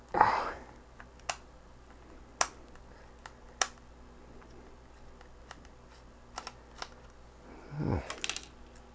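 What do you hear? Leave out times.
Scattered small clicks and taps of a small screwdriver and plastic flashlight housing parts being handled on a work mat.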